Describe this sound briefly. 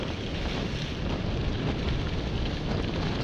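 Rushing wind buffeting the microphone of a camera worn by a skier descending a piste fast, mixed with the hiss and scrape of skis on the snow.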